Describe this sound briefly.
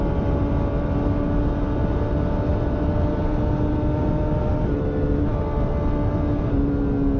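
Yamaha sport motorcycle engine pulling at high revs with a high-pitched, steady engine note.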